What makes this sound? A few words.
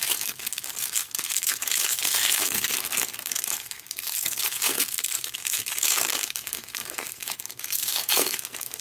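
wrapper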